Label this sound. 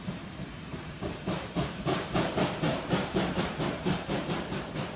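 steam locomotive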